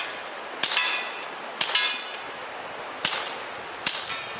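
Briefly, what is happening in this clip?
Taurus TX22 .22 LR pistol fired through a fuel-filter suppressor.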